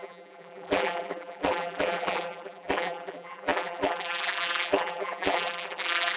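Fireworks going off: about ten sharp bangs at uneven intervals, several followed by a second or so of crackling.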